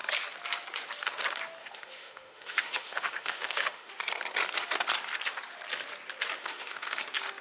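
Glossy magazine pages being flipped and handled, with repeated paper rustles and crinkles.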